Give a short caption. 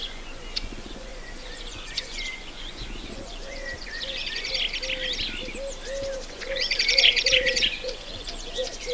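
Many birds singing at once, a dense chorus of high chirps and trills with a steady wavering low call underneath.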